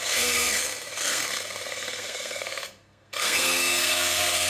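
Worx cordless mini rotary hammer run with the trigger pulled and nothing in the bit. The motor speeds up a couple of times, stops about two and a half seconds in, then runs again steadily for over a second.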